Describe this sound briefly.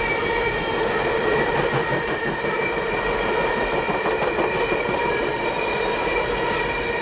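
Budd-built stainless-steel passenger cars of VIA Rail's Canadian rolling past close by, their wheels squealing in several steady high tones over the noise of the train.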